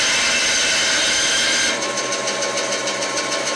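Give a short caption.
Vintage Craftsman 12-inch bandsaw switched on for its first test run after a rebuild, starting up and running steadily with a fast even beat.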